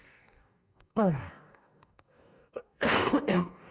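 A man coughing into his hand: two harsh coughs close together near the end, after a short falling vocal sound about a second in.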